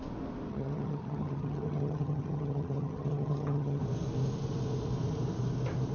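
Pit Boss pellet grill's fan running with a steady low hum that swells about half a second in, with a couple of faint metal clicks.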